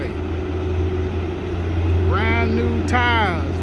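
Diesel engine of a 2017 Peterbilt 579 semi tractor idling with a steady low rumble.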